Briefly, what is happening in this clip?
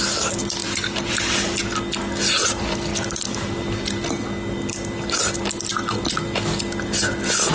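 Close-up eating of small boiled sea snails.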